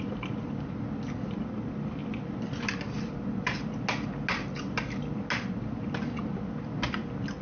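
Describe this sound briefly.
Close-up chewing of a mouthful of stuffed bell pepper.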